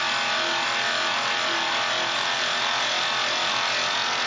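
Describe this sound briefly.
Handheld electric polisher running steadily, its pad working the aluminum trim of a semi truck's grille.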